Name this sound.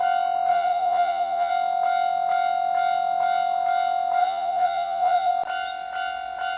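level crossing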